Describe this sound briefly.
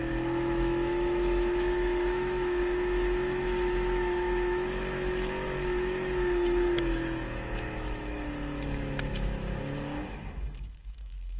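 GMC pickup engine under full load pulling a truck-pull sled.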